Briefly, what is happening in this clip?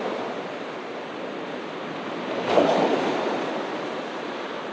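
Ocean surf breaking on a beach.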